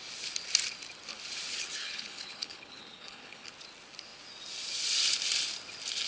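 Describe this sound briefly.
Dry fallen leaves rustling and crunching.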